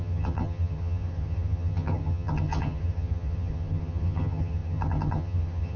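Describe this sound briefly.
Small pushbutton keys on the relay computer's hex keypad being pressed in quick, irregular runs of clicks, like typing, as program bytes are keyed in and deposited into memory one address after another.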